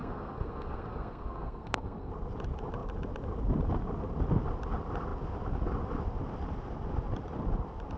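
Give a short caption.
Wind buffeting the microphone of a camera riding on a mountain bike, mixed with the rumble and rattle of riding over a dirt track.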